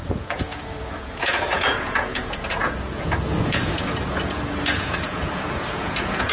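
A spanner clicking and rattling against metal as the bolts holding the spike teeth on a combine harvester's threshing drum are tightened: scattered sharp metallic clicks and ratchet-like rattles over a steady low hum.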